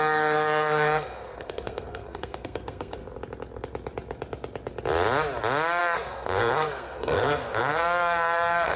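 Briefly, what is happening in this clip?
Two-stroke Dolmar chainsaw, just fitted with a freshly hand-filed worn chain, revving up and held at high revs in two long runs.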